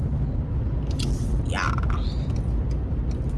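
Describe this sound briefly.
Car being driven, heard inside the cabin: a loud, steady low road and engine rumble.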